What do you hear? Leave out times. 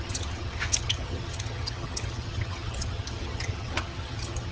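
Two-toed sloth chewing blackberries at close range: irregular wet smacking and clicking mouth sounds, over a steady low hum.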